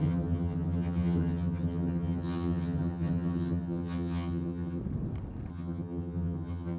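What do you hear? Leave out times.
Wind rushing over the microphone of a handlebar-mounted GoPro on a moving bicycle, together with rumbling tyre noise on a wet bridge path: a loud, steady low rumble.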